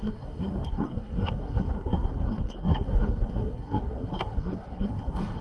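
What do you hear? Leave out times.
Hunslet-built steam locomotive Y542 running along the track, heard from its front buffer beam. A steady low rumble runs throughout, with frequent sharp clicks of the wheels over rail joints and points.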